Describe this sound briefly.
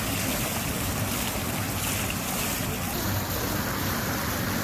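Large outdoor fountain.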